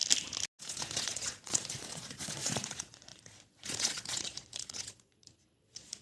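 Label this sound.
plastic bag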